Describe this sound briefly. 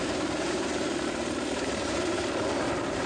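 Helicopter running steadily overhead with a floodlight mast slung beneath it on a long line: the constant beat of the rotor and whine of the turbine.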